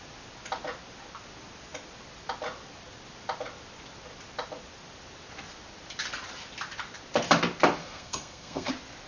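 Sparse light clicks and taps from a person moving about and handling things. About three-quarters of the way through comes a louder cluster of knocks and shuffling.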